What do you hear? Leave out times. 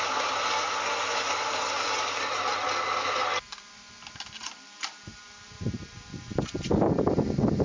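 Bandsaw blade cutting through a mild steel block.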